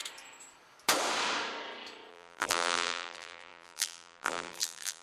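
Gunshots ringing through an indoor shooting range, each report trailing off in a long echo: two loud shots about a second and a half apart, then three quicker, fainter, shorter reports near the end.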